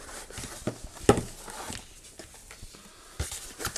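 Cardboard packaging insert being handled and moved: soft scraping with scattered knocks, the loudest about a second in.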